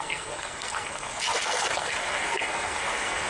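Running river water trickling, with a brief louder rush of water about a second in, and faint short high chirps about once a second.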